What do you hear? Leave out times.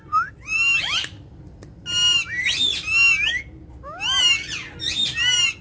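Alexandrine parakeets calling: a busy string of short, shrill squawks and chirps that sweep up and down in pitch. Some come in quick runs of three or four, with brief pauses between the bursts.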